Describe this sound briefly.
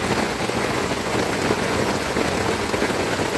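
Heavy rain falling steadily on a rice paddy and the trees around it, a dense even hiss.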